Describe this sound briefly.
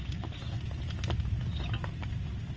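Jengkol frying in hot oil: scattered crackles and pops from the oil, over a steady low rumble.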